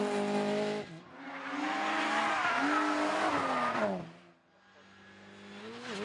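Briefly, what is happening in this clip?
Rally car engines revving hard as the cars pass.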